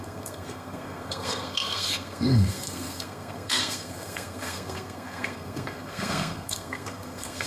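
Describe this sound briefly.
Spoon clinking and scraping on a plate while a man eats, with quiet chewing, over a low steady hum.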